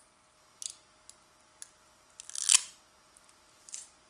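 Scattered light clicks of a small plastic module being handled, with one brief crinkling rustle about two and a half seconds in as the protective plastic film is peeled off a small solar panel.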